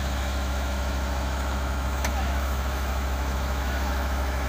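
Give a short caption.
Kubota combine harvester's diesel engine running steadily, heard as a faint, even low hum.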